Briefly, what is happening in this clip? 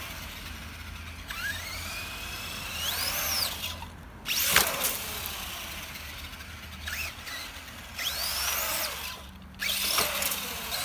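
Arrma Granite 4x4 BLX RC truck's brushless electric motor and drivetrain whining, the pitch rising and falling over and over as it accelerates and lets off, with tyres rolling on concrete. A few sharp knocks stand out.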